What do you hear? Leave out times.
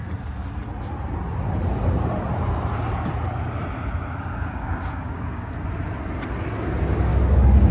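Road traffic: vehicle engine and tyre noise swelling and easing.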